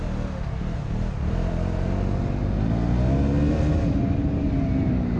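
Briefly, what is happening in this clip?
Motorcycle engine heard from a camera riding on the bike, its pitch rising and falling with the throttle.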